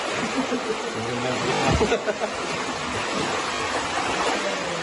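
Floodwater rushing in and churning through a flooded room: a steady, dense rush of water, with a single thump about two seconds in.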